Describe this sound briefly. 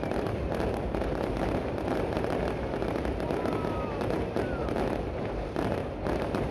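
Aerial fireworks going off in a continuous barrage: dense, rapid crackling and popping bursts with no letup.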